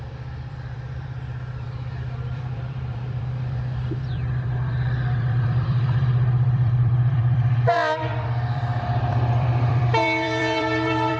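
EMD WDP-4 diesel locomotive's two-stroke V16 engine working hard under load with a steady low drone that grows louder as it approaches. About seven and a half seconds in, its horn gives a short blip, then a longer blast of a little over a second.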